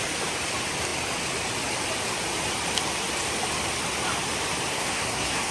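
Waterfall and river water rushing steadily, with one brief faint tick a little before the middle.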